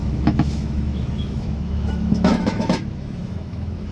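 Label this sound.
street traffic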